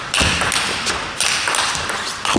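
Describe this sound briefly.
Table tennis rally: the celluloid ball clicks sharply as it bounces on the table and is struck by the rubber-faced bats.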